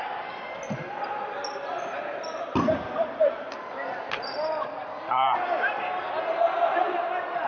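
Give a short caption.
Dodgeballs slapping and bouncing on a hardwood gym floor in a large echoing hall, with a few sharp impacts.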